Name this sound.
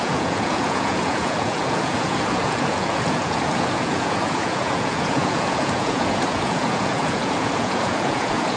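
river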